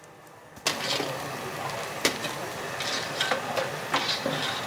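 A metal ladle stirring rice and vegetables in a large aluminium pot of boiling water, starting about half a second in: sloshing with repeated clanks of the ladle against the pot.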